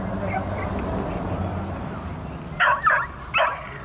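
A dog barking, four short sharp barks in the second half, over a low steady rumble in the first half.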